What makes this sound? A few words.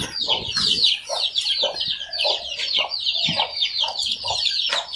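chicken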